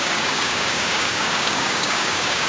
Greenacre Park, E 51st St, New York, NY, USA - Waterfall in Midtown
Sounds from the waterfall part of Greenacre Park, Manhattan. Recorded at the entrance of the park.
United States, 5 April 2022, 15:59